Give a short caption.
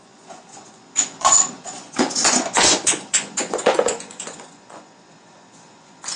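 A homemade chain-reaction contraption running: a ball dropping and knocking along popsicle-stick ramps and small pieces clattering and toppling.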